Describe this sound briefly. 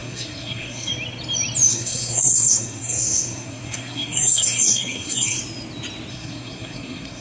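Songbirds chirping and singing.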